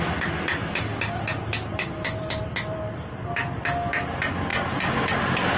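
Small hammer tapping lightly and repeatedly on the steel rim of a motorcycle rear monoshock body, about four sharp metallic taps a second with a brief pause midway. The blows re-form the crimped lip of the shock body so that it holds the new seal's retaining ring.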